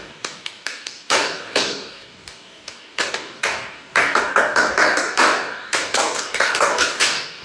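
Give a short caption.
Rhythmic hand clapping by a few people, mixed with pats of hands on thighs, played as short rhythm patterns with brief pauses between them.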